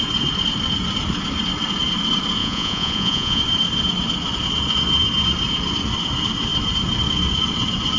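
Steady high-pitched cricket chirring that runs on unbroken, over a low rumble.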